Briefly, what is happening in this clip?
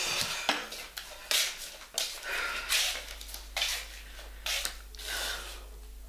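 A woman's breathy, irregular sighs and exhalations, in upset, with little voiced sound, over a steady low electrical hum.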